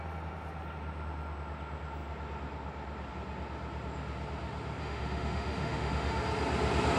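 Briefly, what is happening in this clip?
Norfolk Southern freight train passing: the diesel locomotives rumble louder as they come by.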